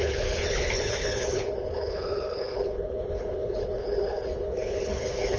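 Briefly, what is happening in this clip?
Small electric motors and gearing of a radio-controlled Cat 963 track loader whirring as it drives and raises its bucket, over a steady hum.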